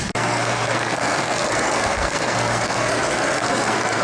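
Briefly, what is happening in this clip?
Steady rush of a shallow stream running over rocks, with a low hum underneath.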